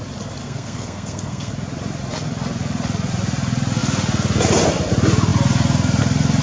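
A vehicle engine running with a fast low throb, growing steadily louder, then cut off abruptly just before the end.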